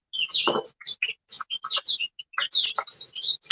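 Small birds chirping: many short, high chirps following one another in quick succession.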